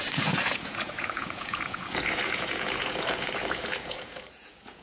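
Open wood fire crackling under a steaming pot of rosehip syrup, with a few knocks of logs being shoved into the fire in the first second. The crackling fades much quieter near the end.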